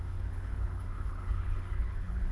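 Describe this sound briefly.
Steady low drone of a boat engine out on the sea below, under wind rumble on the microphone.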